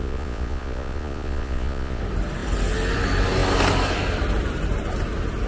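A car driving past close by: its engine and tyre noise swells about two and a half seconds in, is loudest near four seconds and fades a second later, over a steady low rumble.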